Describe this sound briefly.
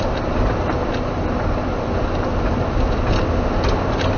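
Camping car driving, heard from inside the cab: a steady low engine and road rumble with frequent light clicks and knocks.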